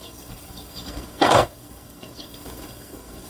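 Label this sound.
wire cutters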